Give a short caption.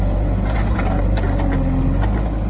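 JCB 3DX backhoe loader's diesel engine running steadily under digging load, with several sharp knocks and clanks from the backhoe bucket and arm working the soil.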